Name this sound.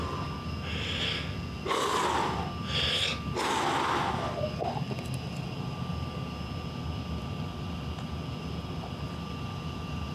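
breathing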